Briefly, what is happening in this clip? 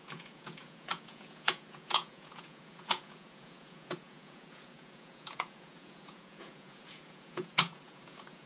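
Scattered clicks and knocks of SKS rifle parts being handled and fitted into the wooden stock.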